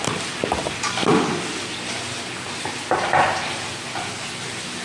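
Pork fat sizzling steadily as it renders into cracklings in a pan, with a few sharp clinks and knocks of kitchenware, the loudest about a second in and two more near the middle.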